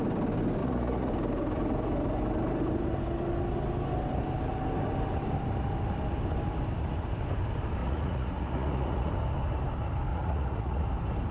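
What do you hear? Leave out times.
Two-seater go-kart's engine running on the track, its pitch slowly rising and falling with speed, mixed with heavy wind rush on the kart-mounted camera.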